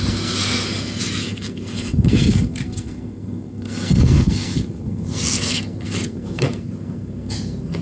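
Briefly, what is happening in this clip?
Hands handling and pressing a printed paper sheet onto hardboard on a tabletop.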